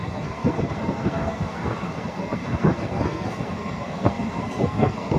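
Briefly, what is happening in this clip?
Train running along the track, heard from inside a moving coach: a steady rumble of wheels on rail with irregular clicks and knocks.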